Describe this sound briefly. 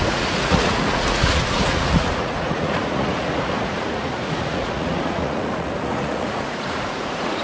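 Sea waves surging and washing over a rocky shore, with gusts of wind buffeting the microphone.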